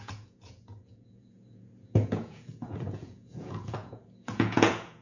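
PVC pipe and nylon cord being handled: a string of short rubbing and knocking noises as the cord is pulled through the pipe, loudest about two seconds in and near the end.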